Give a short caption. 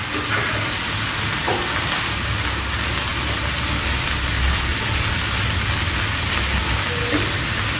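Bottle gourd greens and stems sizzling steadily as they stir-fry in a non-stick frying pan, turned with a steel spatula.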